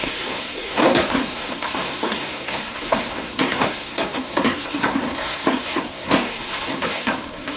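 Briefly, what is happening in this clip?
Sliced pork and green onions sizzling steadily in a frying pan, with occasional knocks of a spatula against the pan.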